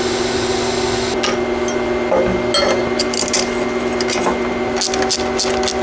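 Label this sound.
welder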